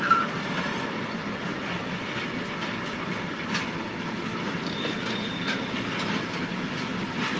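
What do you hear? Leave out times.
Container freight train rolling past, its flat wagons' wheels giving a steady rumble and clickety-clack.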